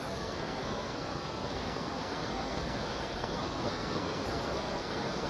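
Steady rush of water from a stream and waterfall running over rock ledges, an even hiss with no breaks.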